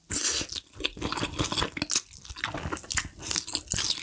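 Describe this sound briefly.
Close-miked chewing of crispy sauce-coated fried chicken and creamy noodles: dense crunching of the fried coating mixed with wet, sticky mouth sounds.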